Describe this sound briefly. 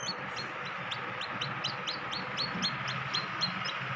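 A newly hatched chick peeping inside a homemade incubator.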